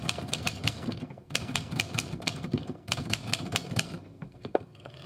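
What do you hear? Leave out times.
A 1957 Remington Quiet Riter manual portable typewriter being typed on: quick runs of typebar strikes with short gaps between words.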